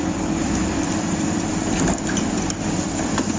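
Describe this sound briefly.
Diesel engines of heavy excavators and an articulated dump truck running steadily.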